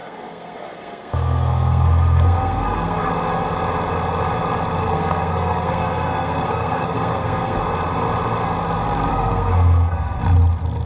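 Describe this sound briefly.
Massey Ferguson 1523 compact tractor's diesel engine running steadily as the tractor is driven.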